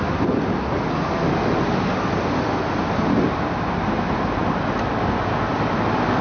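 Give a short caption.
Road traffic with a city bus engine running as it pulls away.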